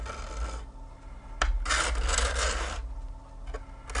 Sound effects > Human sounds and actions
Fingernails on chalkboard.